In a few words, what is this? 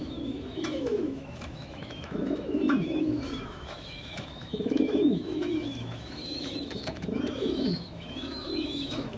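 pigeon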